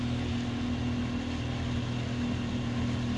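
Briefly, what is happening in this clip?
Small fishing boat's engine running steadily under way at a constant speed, with water rushing in the wake.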